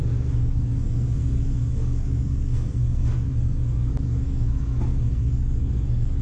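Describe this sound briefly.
Steady low mechanical hum with several unchanging tones. It holds level throughout, with faint background voices.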